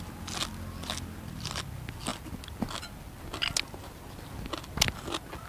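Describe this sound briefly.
A person biting and chewing crisp raw vegetables close up, with sharp irregular crunches all through.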